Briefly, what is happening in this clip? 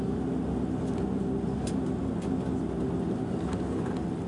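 Cabin noise inside a Bombardier Dash 8-Q400 taxiing: the drone of its Pratt & Whitney PW150A turboprop engines and propellers, a steady hum made of several low tones.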